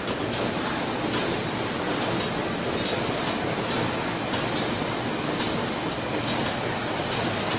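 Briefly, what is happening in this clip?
Automatic wire cutting and crimping machine running.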